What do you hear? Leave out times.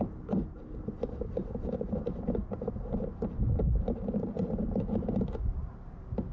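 Metal mounting bracket and bolts being handled and fitted onto a plastic kayak hull: a scatter of short clicks, taps and knocks, some sharp, over low handling rumble.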